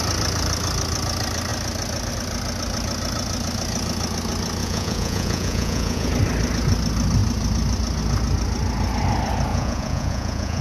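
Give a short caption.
Ford Transit Connect van engine idling steadily.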